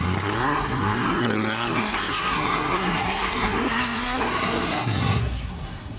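Off-road race buggy engines revving hard at full throttle, the pitch rising and falling as the driver works the throttle and the wheels spin and bite. About five seconds in the sound changes and another engine revs up.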